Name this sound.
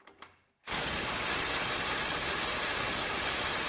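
impact driver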